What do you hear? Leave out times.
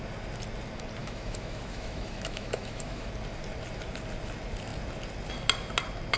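Metal wire whisk working thick butter-and-egg batter in a glass mixing bowl, clinking sharply against the glass a few times.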